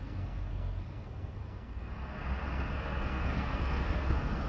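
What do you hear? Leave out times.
Heavy diesel trucks driving past on a town road, engine noise mixed with tyre noise.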